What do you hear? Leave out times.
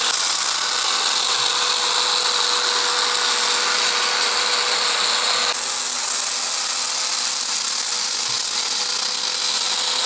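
Small electric motor spinning the propeller of a cardboard model biplane.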